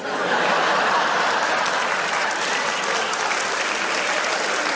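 Live audience applauding, a steady round of clapping that swells in within the first half second.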